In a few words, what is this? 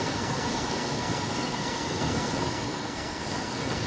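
machinery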